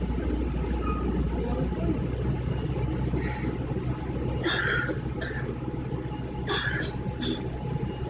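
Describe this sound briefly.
City bus engine heard from inside the cabin, idling at a stop with a steady low hum.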